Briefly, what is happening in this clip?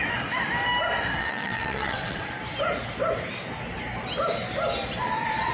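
Birds chirping and calling at dawn: many short, quickly falling chirps repeated over and over, with other calls under them and a steady outdoor hiss.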